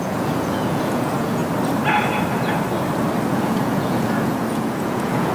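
A dog gives a short yip about two seconds in and another near the end, over a steady background hiss of outdoor noise.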